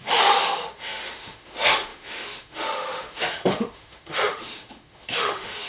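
A man breathing hard from the exertion of burpees: heavy, noisy breaths about one a second. About three and a half seconds in and again near the end there is a dull thump, from hands or feet landing on the floor.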